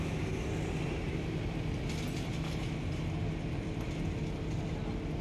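Diesel construction machinery running with a steady low drone, with a sharp click near the start and another about two seconds in.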